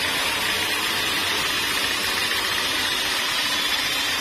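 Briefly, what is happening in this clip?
Band sawmill blade cutting lengthwise through a jackfruit log, a steady even sawing hiss over the hum of the mill's motor.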